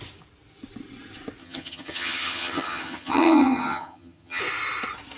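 Rolled diamond painting canvas rustling and sliding under the hands as it is unrolled across a table, in two spells of rustle. Between them, about three seconds in, a brief falling vocal sound like an admiring sigh.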